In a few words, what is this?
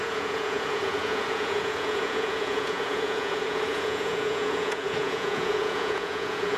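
lift motor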